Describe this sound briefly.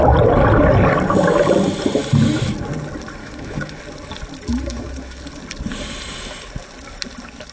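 Underwater scuba breathing: exhaled bubbles from a diver's regulator rush and bubble past the camera, muffled by the water and the housing.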